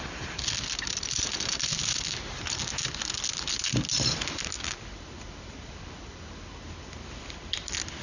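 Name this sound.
plastic bag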